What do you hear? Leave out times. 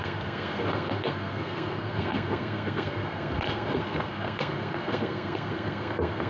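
A stiff clear plastic bag being handled and turned over, giving irregular crinkles and sharp crackles.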